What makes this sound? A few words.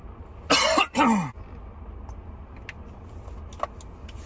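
human voice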